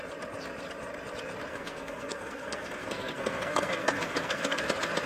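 Small single-cylinder diesel engine of a two-wheel walking tractor running with a regular knocking beat, growing louder in the second half.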